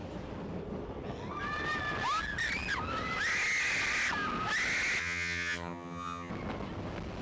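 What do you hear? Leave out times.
Expedition Everest roller coaster train running along the track.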